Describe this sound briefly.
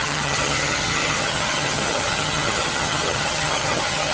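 Hand-held hair dryer running steadily as it blows a small dog's wet coat dry after a bath.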